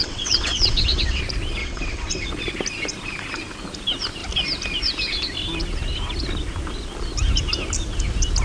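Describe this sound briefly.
Many wild birds chirping and calling at once, high-pitched trills and short notes throughout.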